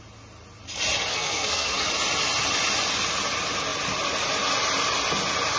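Tomato puree poured into hot oil and golden-browned onions in a steel kadai, setting off a loud, steady sizzle that starts suddenly about a second in.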